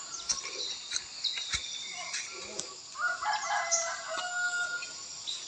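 A rooster crowing once, faintly, for about two seconds starting about three seconds in.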